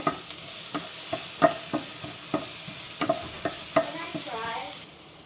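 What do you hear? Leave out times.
Chopped onion and garlic sizzling in hot olive oil in a nonstick frying pan.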